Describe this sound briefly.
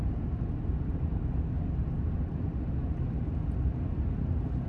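Steady low road and engine noise inside a car's cabin while driving at highway speed.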